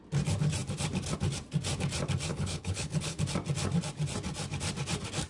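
A peeled carrot being grated on a flat steel grater: quick, rhythmic rasping scrapes, stroke after stroke. It starts after a brief pause and stops just before the end.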